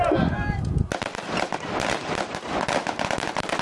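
A firing line of rifles opening fire about a second in: many rapid, overlapping shots with no pause between them.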